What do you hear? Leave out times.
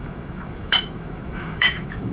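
Metal spoon clinking and scraping against a plate while eating, a few separate sharp clinks.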